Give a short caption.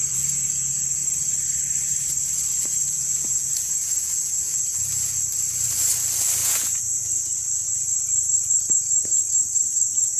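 Insects trilling outdoors: a steady high-pitched insect chorus that pulses in level.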